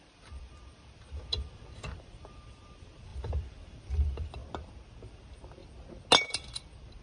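Metal tools and small parts clinking and tapping against the case of a 1961 Johnson outboard as it is taken apart: scattered light ticks, then a sharp cluster of metallic clinks about six seconds in.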